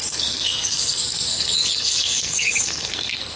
Atlantic Pond, Ballintemple, Cork, Ireland - Ducklings Feeding
A mother duck bringing her nine ducklings to feed in a small muddy puddle in the grass on the edge of the pond. The ducklings are very quiet at the start of the recording as I wanted to keep the sense of them approaching, but by the middle they're right up next to the microphone. I'd seen them use this puddle the previous day so in the morning I left my microphone there and waited for them to come along. Their cheeps, wing splashes, beak snaps and bloops, and the sounds the mother uses to talk to her chicks are all amazing. While they were feeding two hooded crows flew over (to try and catch a duckling for breakfast). Mother duck chased them away, and you can hear me running across to scare the crows too. Recorded with a Zoom H1.